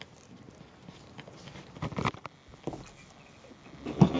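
Goat kid sucking milk from a bottle's rubber teat, with faint wet sucking noises and small clicks. A short, louder pitched sound comes near the end.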